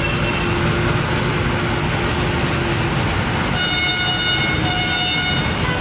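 Truck engine running with a steady rumble under a vehicle horn. One steady hooting note sounds for a few seconds, then a louder, richer horn blast of about two seconds follows around three and a half seconds in.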